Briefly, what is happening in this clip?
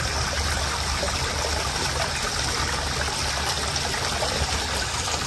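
Steady trickling and splashing of water from a small garden-pond fountain spray and a stepped stone waterfall falling into the pond.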